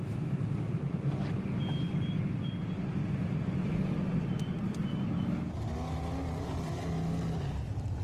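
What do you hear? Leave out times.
Engines of off-road vehicles, ATVs and lifted mud trucks, rumbling loudly.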